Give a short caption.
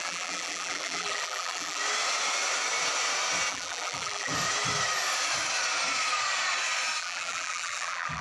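Electric angle grinder cutting ceramic tile: a steady high whine with a grinding hiss.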